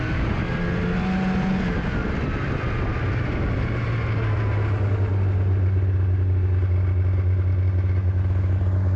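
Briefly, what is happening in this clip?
Fan-cooled 440 two-stroke snowmobile engine under way, its pitch rising and falling with the throttle over a rushing noise.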